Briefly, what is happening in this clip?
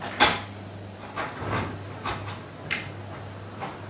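Irregular clicks and knocks.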